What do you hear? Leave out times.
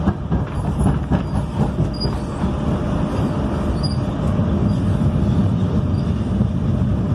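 Sheffield Supertram heard from inside the car while it is moving: a steady low rumble of running on the rails.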